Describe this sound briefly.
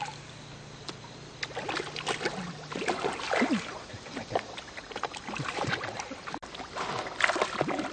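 Pond water splashing and slurping as fish feed at the surface, in irregular small splashes.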